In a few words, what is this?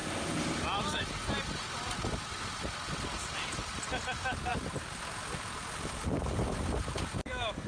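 car engine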